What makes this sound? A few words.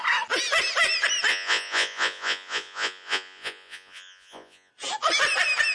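laughter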